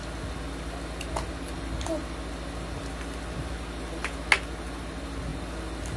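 Steady low background rumble with a few light clicks and taps of small plastic toys being handled; the sharpest click comes about four and a half seconds in.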